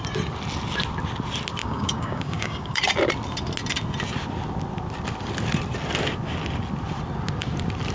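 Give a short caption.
Open wood campfire crackling, with frequent sharp pops and snaps.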